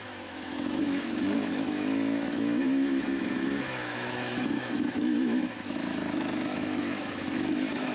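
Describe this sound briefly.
Two-stroke engine of a 2024 Husqvarna TE300 dirt bike being ridden.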